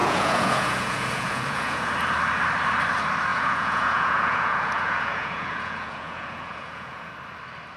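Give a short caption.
A road vehicle driving past.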